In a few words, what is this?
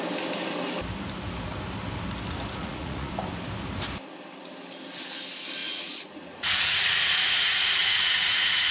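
drill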